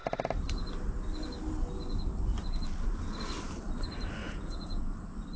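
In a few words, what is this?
cricket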